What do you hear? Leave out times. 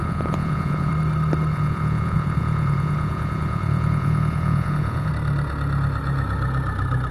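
Tractor engine running steadily, with a low rumble and a constant high whine over it.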